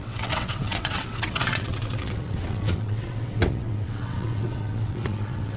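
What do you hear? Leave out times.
Rattling and clicking as a hand gropes in a vending machine's pickup slot and takes out a pack of batteries, with a few sharp knocks on the slot's flap.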